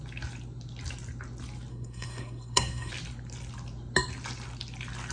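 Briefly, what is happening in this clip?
A metal spoon stirring chicken in a thick wet marinade in a glass mixing bowl, a soft squelching and scraping, with the spoon clinking against the glass now and then.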